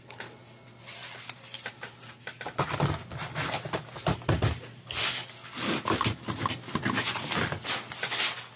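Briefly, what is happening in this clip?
A deck of game cards being handled in the hands: fanned, slid through and squared into a pile. It comes in irregular short bursts of flicking and scraping, with a few sharp taps and brief pauses between.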